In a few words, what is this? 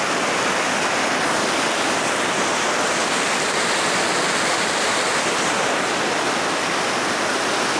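stream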